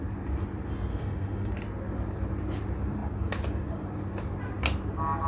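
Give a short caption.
Plastic pieces of a snap-together kit clicking and scraping as they are handled and fitted together, with scattered sharp clicks.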